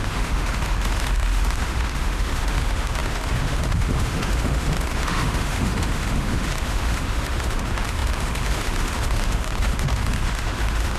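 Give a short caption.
Outdoor ambience in light rain: a steady hiss over a constant low rumble of wind on the microphone.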